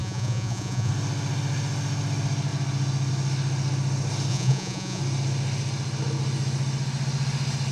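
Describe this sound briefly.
Freight train passing close by: the diesel locomotives' engines run with a steady low drone while open gondola wagons roll past.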